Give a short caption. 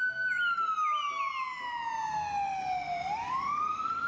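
Ambulance siren wailing.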